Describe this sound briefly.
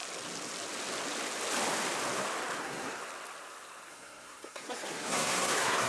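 Choppy sea washing onto a shore.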